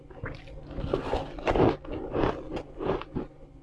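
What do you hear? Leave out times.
Close-up crunching and chewing of crushed ice eaten by the spoonful, in bouts of dense crackly crunches with short quieter gaps between mouthfuls.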